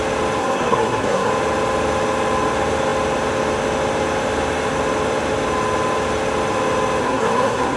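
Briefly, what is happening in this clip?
2002 Mercury Sable wagon's V6 engine running steadily at medium rpm, heard close up from the engine bay.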